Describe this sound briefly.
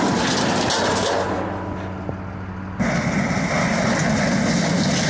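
Heavy machinery engine of an excavator-style grapple material handler running steadily.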